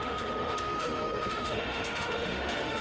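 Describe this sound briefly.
Dense, droning noise soundscape from a stage performance's soundtrack.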